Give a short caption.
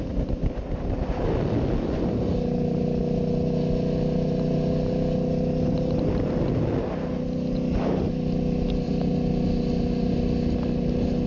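2013 Yamaha R1 inline-four engine running at road speed, its note rising and falling in pitch several times as the throttle opens and closes, over a steady low rush of wind.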